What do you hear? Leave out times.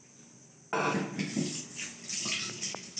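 Steel spatula stirring chickpea curry in a metal kadai.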